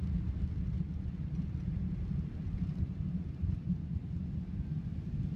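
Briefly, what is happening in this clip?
Cabin noise of an Airbus A380-800 at takeoff thrust, lifting off and climbing out: a loud, steady deep rumble of its four jet engines and the airflow, heard from inside the cabin.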